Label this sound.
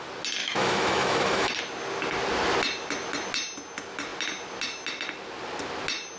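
hammer on anvil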